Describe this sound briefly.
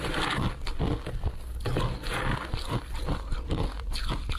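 Mouthfuls of shaved ice crunched and chewed close to a lapel microphone: a dense, irregular run of crisp crackling crunches.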